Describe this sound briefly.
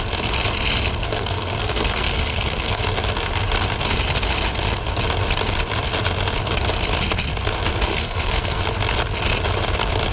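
Freefall wind rushing over a skydiver's camera microphone, a loud, steady rumble with a hiss on top.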